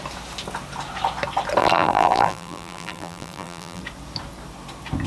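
A frozen coffee ice cube drops into an empty stemmed glass with one sharp clink about one and a half seconds in, the glass ringing briefly. Oat milk is then poured from a carton over the cube, a faint steady pour.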